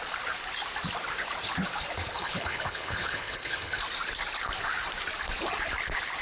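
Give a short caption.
Footsteps and phone handling noise while walking a dirt path, as irregular small crunches and clicks.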